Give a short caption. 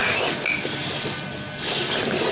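A small Tachikoma walking robot moving its plastic legs: a stream of irregular light clicks and clatters from its moving parts and feet on the tabletop.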